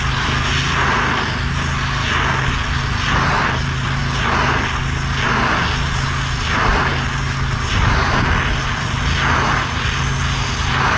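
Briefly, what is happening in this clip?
Multiplaz 3500 water-fed plasma torch running steadily, an even hiss over a low hum, as it heats cast iron for brass brazing.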